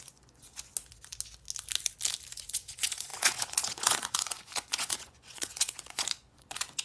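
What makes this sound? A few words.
candy wrapper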